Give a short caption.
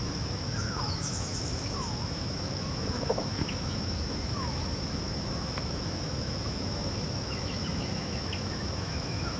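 A steady high-pitched insect drone.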